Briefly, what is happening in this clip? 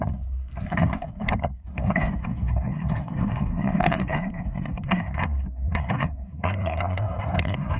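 Hand-pumped railway velocipede rolling along the track: its wheels rumble steadily on the rails, with frequent sharp clicks and knocks from the wheels and pump-lever drive.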